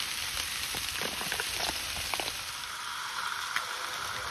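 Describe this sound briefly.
Pork chops, zucchini and rice frying in oil in a cast-iron skillet.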